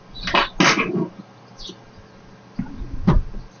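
Handling noise as the power to a small ATtiny85 breakout board is unplugged and reconnected: a sharp knock or rustle about a second in, then a low rub ending in a sharp click a little after three seconds.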